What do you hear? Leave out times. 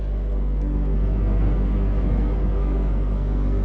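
A boat engine running steadily, with wind rumbling on the microphone.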